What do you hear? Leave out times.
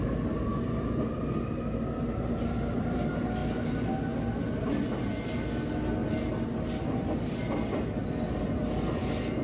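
In-cabin running noise of a JR East EV-E301 battery-electric train: a steady low rumble of wheels on rail.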